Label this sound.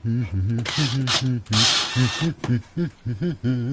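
voice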